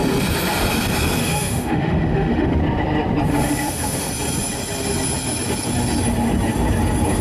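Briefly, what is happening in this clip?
Old narrow-gauge electric tramcar running along its track: a steady rumble of wheels on rail under a high-pitched squealing whine.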